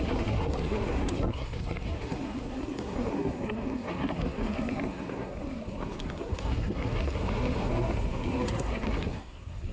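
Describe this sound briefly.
Mountain bike riding fast down a rough downhill trail: tyres rumbling over dirt and the bike rattling, with wind buffeting the camera microphone and occasional knocks from bumps.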